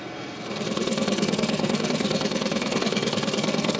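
A motor-driven machine starts up about half a second in and runs loudly and steadily with a rapid pulsing and a low hum.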